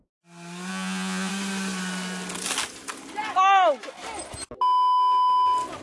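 A transition whoosh, then a chainsaw running steadily for about two seconds, a shout, and a one-second censor bleep near the end.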